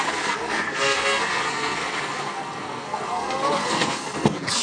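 Heavy tanker truck driving, its engine and road noise heard as a steady dense rush. A short sharp knock comes near the end.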